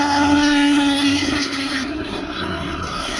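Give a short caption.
Zenoah 32cc two-stroke petrol engine of a radio-controlled speedboat running at speed on the water.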